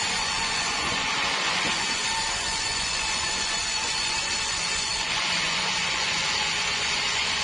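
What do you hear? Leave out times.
Sawmill band saw running steadily and cutting lengthwise through a large log, slicing off planks.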